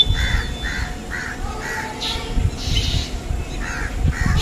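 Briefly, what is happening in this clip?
Crows cawing repeatedly, short harsh calls in quick runs.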